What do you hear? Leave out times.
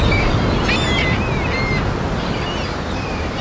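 Lake Michigan waves washing and splashing against a rocky breakwater.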